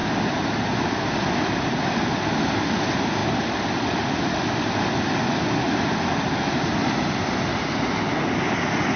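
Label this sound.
river rapids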